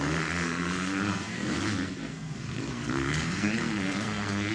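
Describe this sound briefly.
Motocross dirt bike engines revving on a track, their pitch rising and falling over and over as the riders open and close the throttle.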